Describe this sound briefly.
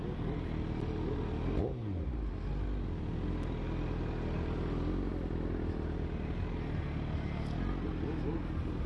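Sport motorcycle engine running at low revs while the bike rolls slowly.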